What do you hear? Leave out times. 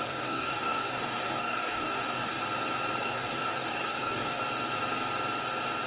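Myford lathe running steadily at high spindle speed, around 2,100 rpm: an even machine hum with a high, constant whine.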